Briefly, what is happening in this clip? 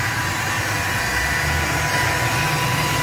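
Handheld electric rotary polisher running steadily with a high, even whine as its buffing pad works over a scooter's plastic body panel.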